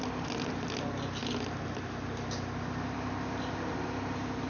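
Steady engine hum and road noise heard inside the cabin of a moving vehicle, with a few short, sharp hissing clicks in the first second and a half.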